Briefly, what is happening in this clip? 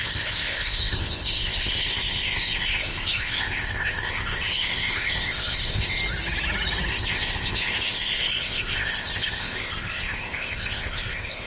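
Many songbirds chirping and trilling continuously, over a steady high insect chirring.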